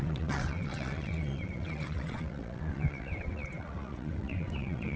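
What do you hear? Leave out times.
Steady low hum of a boat engine running across the water, with series of short, quick bird chirps breaking in several times.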